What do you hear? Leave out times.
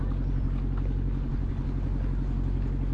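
Small ferry boat's engine running steadily at cruising speed, a low even hum heard from on board.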